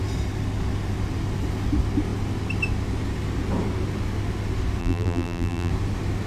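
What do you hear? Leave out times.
Steady low background hum, with faint scratches of a marker writing on a whiteboard.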